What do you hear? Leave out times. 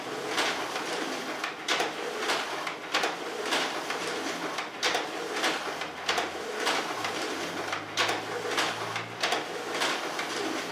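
Automatic document feeders of two office copiers scanning a stack of double-sided originals: a steady whirr with a rapid, uneven run of clicks as sheets are pulled through one after another.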